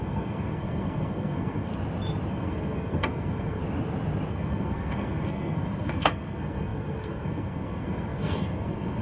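Steady low room rumble, like air conditioning or hall ventilation, with two short sharp clicks, the louder about two-thirds of the way through.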